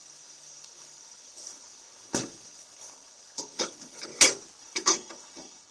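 Steel tow-bar carrier being fitted onto a van's tow hitch: a sharp metal knock about two seconds in, then a run of clanks and knocks over the next few seconds, the loudest near the middle.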